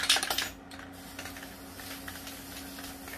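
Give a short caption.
Aerosol spray-paint can being shaken.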